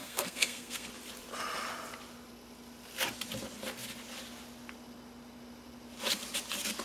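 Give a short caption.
Cardboard packaging wrapped around a new scooter tire being handled, crackling and rustling in several bursts, over a steady low hum.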